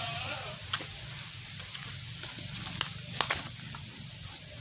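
An orange kitten's falling meow trails off in the first half second. Then come scattered crackles and snaps of footsteps on dry leaves and twigs, with a few faint high chirps.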